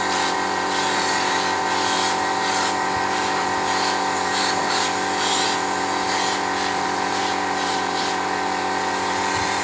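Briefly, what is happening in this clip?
Air spray gun with a cup underneath hissing in repeated short bursts as paint is sprayed, over a steady machine hum.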